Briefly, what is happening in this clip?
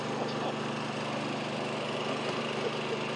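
A steady engine drone runs throughout, with voices faintly underneath.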